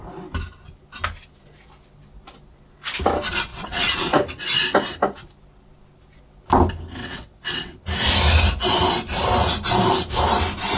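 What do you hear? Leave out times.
Diamond sharpening stone on a Hapstone T1 guided sharpener rasping in quick, even back-and-forth strokes along the steel edge of a clamped chef's knife. A couple of sharp knocks come early, before the strokes start.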